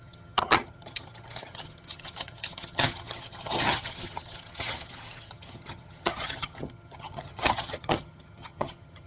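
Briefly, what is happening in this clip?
Wrapping and cardboard of a trading-card hobby box being torn open and foil card packs crinkling as they are handled, in irregular bursts of crackling. A steady low hum runs underneath.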